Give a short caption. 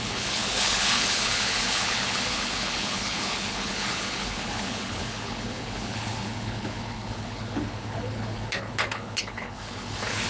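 Water poured into a hot kadhai of spiced bottle gourd pieces sizzles.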